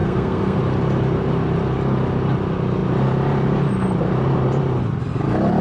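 Off-road buggy engine running steadily under way, its note shifting briefly near the end.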